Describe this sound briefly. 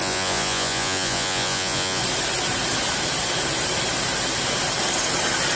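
CNC milling machine drilling, its spindle running under a steady hiss of mist coolant spraying at the drill bit.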